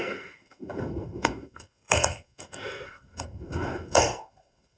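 Laptop keyboard keystrokes: a handful of separate, irregular key clicks, the sharpest about two seconds in and near four seconds in, with soft breathy noise between them.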